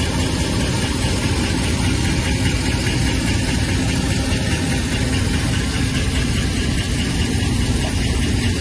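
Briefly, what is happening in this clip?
5.7 L HEMI V8 idling steadily with a fast, even ticking, the engine tick being chased.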